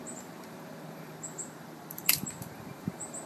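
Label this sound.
engine hum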